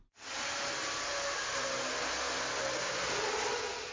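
A steady rushing hiss begins after a brief silence about half a second in and eases off near the end.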